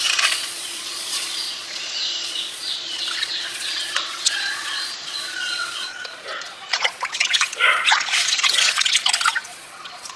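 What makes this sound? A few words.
water sloshing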